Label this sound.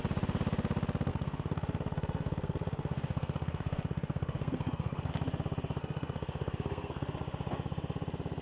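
tractor engine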